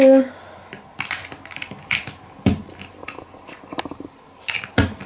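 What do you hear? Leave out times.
Lego bricks clicking as small pieces are pressed and snapped onto a plastic plate.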